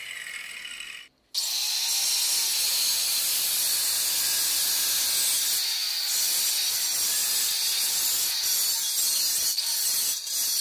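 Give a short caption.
Handheld electric tile cutter running and cutting a stone-look ceramic wall tile, with a steady high whine.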